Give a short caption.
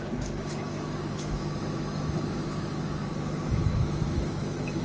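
Steady low hum of aquarium aeration: air pumps running and air bubbling up through sponge filters in the fish tanks.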